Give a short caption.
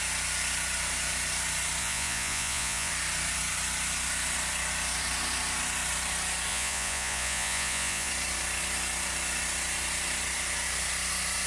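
Mechpro 7hp petrol pressure washer running steadily, its engine and pump under load, with the high-pressure spray hissing from the lance onto asphalt.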